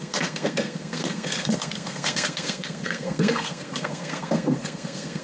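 Plastic spray bottles and containers of cleaning supplies being lifted out of a cabinet and set down, giving a string of irregular light knocks and clatters, a few of them louder.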